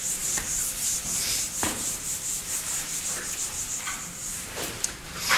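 Felt whiteboard eraser wiping marker off a whiteboard: a run of quick back-and-forth rubbing strokes, with one louder, longer stroke near the end.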